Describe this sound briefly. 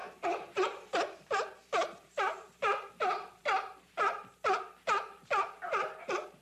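Monkeys calling.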